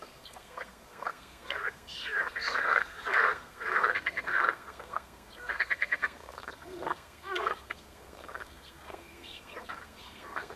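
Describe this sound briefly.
A chorus of frogs croaking.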